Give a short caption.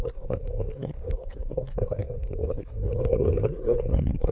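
Muffled underwater noise picked up by a camera held under the sea.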